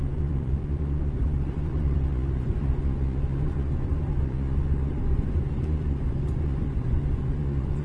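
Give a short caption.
Steady drive noise inside a moving car's cabin: engine and tyres running on a wet road, with a constant low hum and no change in pace.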